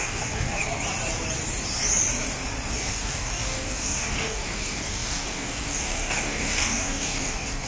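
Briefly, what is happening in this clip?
Electric 1/12-scale on-road RC racing cars lapping a track: high-pitched motor and gear whines that rise and fall as the cars speed up and slow for the corners, over a steady background noise.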